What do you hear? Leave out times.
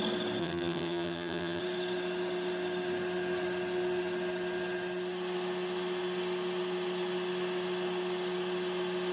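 Metal lathe running at a steady speed, spinning an engine crankshaft, with a constant motor hum. The sound shifts abruptly a few times without stopping.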